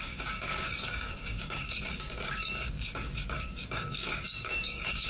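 Metal teaspoon stirring a little liquid in a small glass bowl: quiet, irregular scrapes and light clinks against the glass, which rings faintly.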